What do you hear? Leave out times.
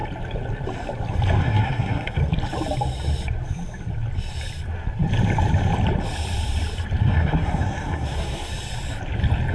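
Scuba breathing recorded underwater.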